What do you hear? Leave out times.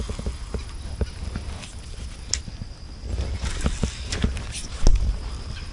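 Fishing gear being handled in a plastic sit-on-top kayak.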